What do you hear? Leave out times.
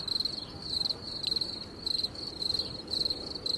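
A cricket chirping steadily.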